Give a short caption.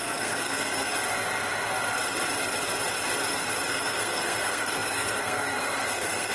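Metal lathe running while a carbide parting-off insert cuts grooves into a spinning brass bar.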